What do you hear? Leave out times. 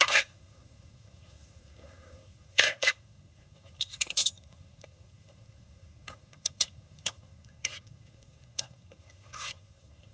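Metal ladle and spoon scraping and clinking against an aluminium pot and a wok as stir-fried food is scooped and stirred.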